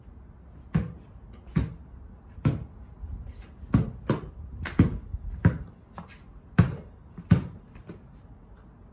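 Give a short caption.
A basketball bouncing on patio paving slabs.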